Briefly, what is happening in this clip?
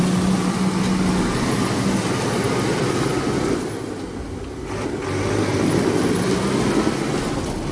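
A truck's engine runs hard as the truck tries to push through deep slush and ice in a snow-choked river.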